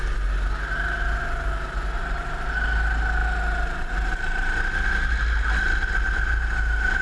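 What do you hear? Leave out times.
Go-kart engine heard from the driver's seat, its pitch falling as it slows for corners and rising as it accelerates out.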